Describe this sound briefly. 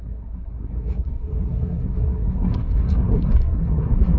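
Low, steady rumble of a car idling, heard inside the cabin, fading in and growing louder, with a few faint clicks.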